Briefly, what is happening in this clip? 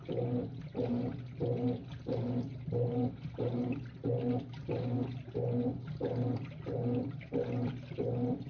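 Consul 16 kg top-load washing machine agitating a full load of bedding in deep water.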